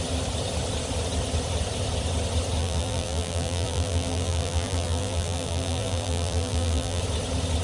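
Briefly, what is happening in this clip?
Chevy Silverado 3500HD pickup's engine idling steadily, a low even hum.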